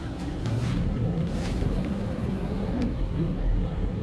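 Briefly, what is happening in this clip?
Cabin noise inside a Range Rover 4.2 supercharged V8 cruising at 55 mph: a steady low road and tyre rumble under an engine drone.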